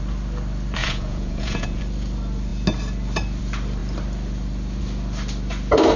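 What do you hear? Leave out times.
A knife scraping chocolate spread across toast on a ceramic plate: many small scrapes and clicks of the blade against the toast and plate, over a faint steady hum.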